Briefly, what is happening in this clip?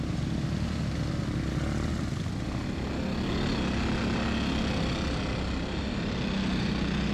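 ATV engine running close by, mostly at a steady low idle.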